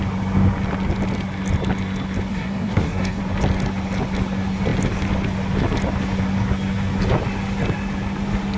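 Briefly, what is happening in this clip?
Steady road and wind noise from a moving road vehicle, with wind buffeting the microphone.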